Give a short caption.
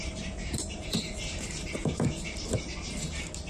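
Sharp plastic clicks and knocks from a small AVC 60 mm fan being handled as its impeller is pushed back onto the motor shaft and snapped into place, about ten clicks at uneven intervals.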